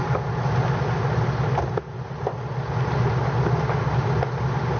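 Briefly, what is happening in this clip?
Fire truck engine idling steadily close by, a low rumble with a fast flutter, and a few faint pops over it.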